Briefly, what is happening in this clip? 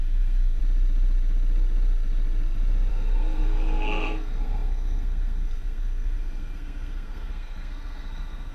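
Husqvarna SM510R supermoto's single-cylinder four-stroke engine running under a steady low rumble of wind and ride noise.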